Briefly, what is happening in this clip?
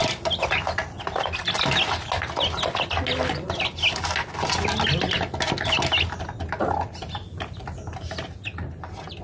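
A flock of young chickens clucking and cheeping as they peck grain from a concrete feed bowl, with many quick taps of beaks in the feed.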